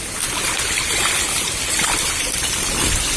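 Pond water sloshing and splashing as a mesh fishing net is dragged through the shallows by people wading. Near the end, water trickles off the net as it is lifted out.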